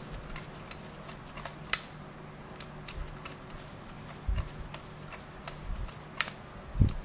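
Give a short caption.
Yashicaflex C twin-lens reflex camera's knob being turned by hand: irregular small mechanical clicks and ticks, now and then a soft knock, over a faint steady low hum.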